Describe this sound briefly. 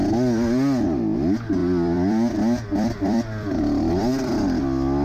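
Dirt bike engine revving up and down over and over.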